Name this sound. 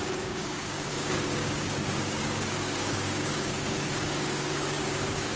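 boat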